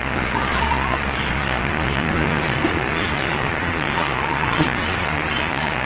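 Steady whooshing noise of a running electric fan, with a few faint, brief animal calls about half a second in and again past the middle.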